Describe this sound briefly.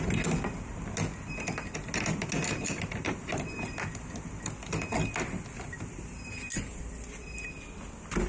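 A padlock and a metal barrel-bolt latch being handled: irregular sharp metal clicks and clanks, some in quick clusters.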